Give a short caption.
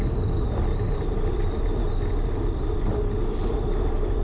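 Steady low wind rumble on the microphone of a camera riding along on a bicycle, mixed with city road traffic.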